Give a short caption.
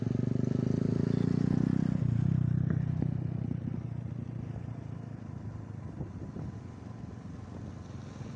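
Motorcycle engines running at road speed as several bikes ride together.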